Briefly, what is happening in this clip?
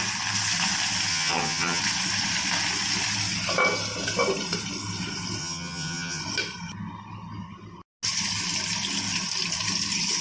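Pabda fish frying in hot oil in an iron kadai: a steady sizzle.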